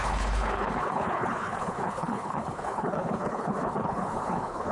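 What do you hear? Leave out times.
Thunder-and-rain noise.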